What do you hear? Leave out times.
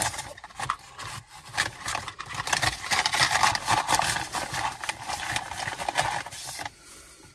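Paper fast-food packaging rustling and crinkling as it is handled.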